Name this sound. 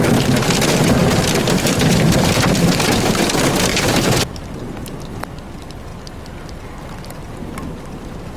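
thunderstorm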